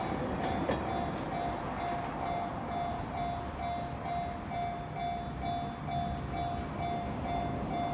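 Level crossing warning bell ringing in a steady repeated ding, about one and a half strikes a second, over the low rumble of a freight train's container wagons rolling past; the bell stops near the end.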